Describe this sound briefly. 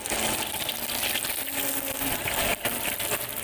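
Battered mackerel and shrimp deep-frying in two large woks of hot oil: a steady sizzle thick with small crackling pops.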